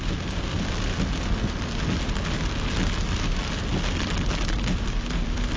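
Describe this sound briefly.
Heavy rain beating steadily on a moving car's windshield and body, heard from inside the car, with low road noise beneath.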